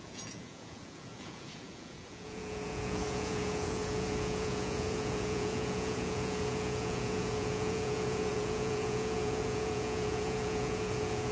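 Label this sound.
machinery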